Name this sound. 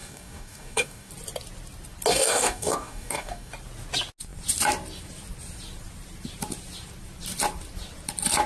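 cooking pot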